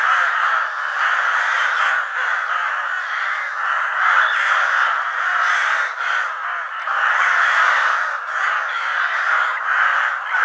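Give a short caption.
Crows cawing, many harsh calls overlapping into an unbroken stream.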